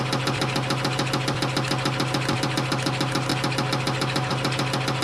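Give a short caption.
YHM CF Series CNC spring coiling machine forming 0.6 mm wire into compression springs at 420 a minute.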